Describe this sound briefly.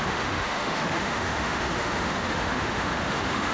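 Rainforest stream running over rocks.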